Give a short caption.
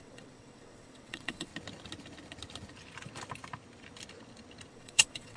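Scattered clicks, taps and light rattles of hands handling the rice cooker's plastic parts, wiring and connectors during reassembly.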